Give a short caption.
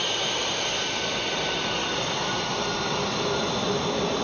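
F-22 Raptor's twin Pratt & Whitney F119 turbofan engines running at taxi power.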